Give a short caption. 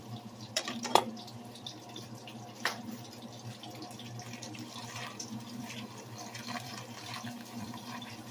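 Water heating in a steel pot on the stove over a low steady hum.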